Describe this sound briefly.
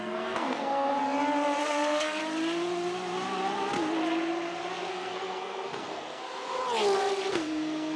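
Ferrari FXX K EVO V12 race engines accelerating hard out of a corner one after another.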